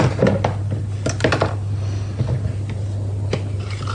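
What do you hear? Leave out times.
Hands handling craft supplies on a cutting mat: ink pad cases and blending brushes picked up, set down and slid, giving a scattering of light knocks and rustles over a steady low hum.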